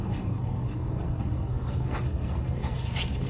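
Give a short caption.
Steady outdoor ambience: a constant high-pitched insect chorus, like crickets, over a low steady rumble, with a few faint clicks.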